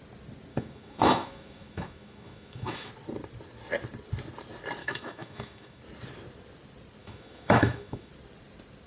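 Metal cookware being handled. A sharp clink about a second in as a small aluminium cake pan is set into a titanium mug, then several lighter taps and scrapes as the mug and lid are handled. Near the end a second clank as the mug is set down on a wire pot stand on a metal tray.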